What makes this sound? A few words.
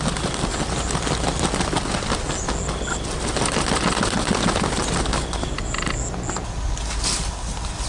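duck wings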